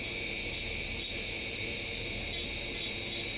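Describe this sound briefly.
Handheld rotary tool running at speed with a steady high whine that creeps slightly up in pitch, its small bit carving XPS foam.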